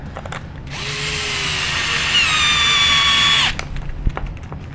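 Power drill driving a screw into the plastic shock tower for about three seconds, its whine dropping in pitch as the screw bites, then stopping suddenly, short of full seating so the plastic does not strip. A few light clicks follow.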